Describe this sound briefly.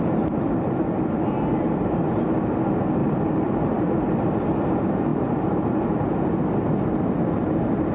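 Steady cabin noise inside a Boeing 737-500 with CFM56-3 engines in flight: an even rush of air and engine sound with a constant low hum.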